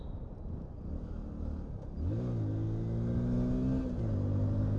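Motorcycle engine revving: its pitch rises about two seconds in and holds steady, then drops slightly near four seconds, over a steady rumble.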